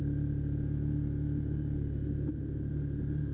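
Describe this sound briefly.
Can-Am Commander side-by-side's engine running steadily at cruising speed on a gravel trail, heard from the cab.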